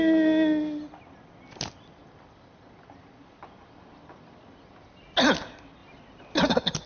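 A man's long, held vocal sound, falling slightly in pitch, lasting about a second, followed by a faint click and then a few short, sharp vocal sounds in quick succession near the end.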